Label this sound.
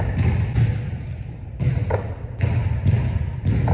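basketball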